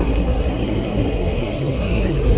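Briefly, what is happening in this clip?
Steady wind and road rumble on the microphone of a camera riding on a moving bicycle, with city traffic engines passing close by.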